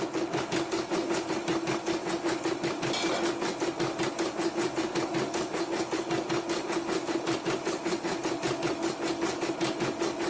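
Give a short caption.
A YOKO portable computerized embroidery machine running and stitching a design: a steady, fast run of needle strokes over a constant motor hum.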